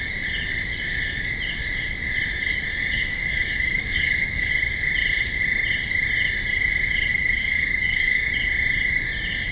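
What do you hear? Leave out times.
Night chorus of calling animals, insects or frogs.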